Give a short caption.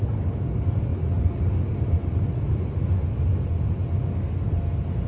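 Interior running noise of an R160 New York subway car: the steady rumble of wheels on rail and running gear.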